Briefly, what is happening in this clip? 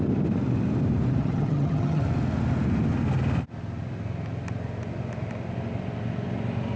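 Honda ATV engine running, heard first under a rough low rumble.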